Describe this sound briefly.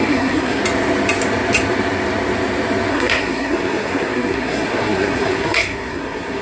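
Scattered sharp clinks and knocks of ceramic against an earthenware clay pot as its lid and utensils are handled, over a steady hum.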